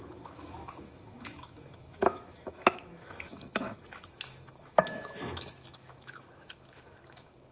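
Chewing a mouthful of tteokbokki. A few sharp clinks of a metal fork against a porcelain bowl come in between, the last one about five seconds in, ringing briefly.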